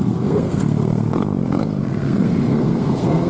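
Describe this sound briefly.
Several four-stroke trail motorcycles racing past on a dirt track, their engines revving hard and repeatedly rising and falling in pitch as the bikes come by one after another.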